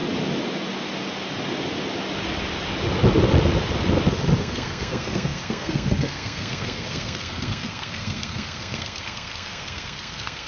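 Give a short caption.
Steady rain.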